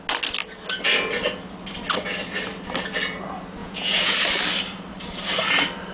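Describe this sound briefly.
Handling noises from an old metal paraffin heater being moved and tipped on a tabletop: irregular clicks, scrapes and rubbing.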